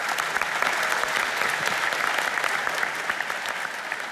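Audience applauding, many hands clapping at once. It starts sharply and slowly thins out toward the end.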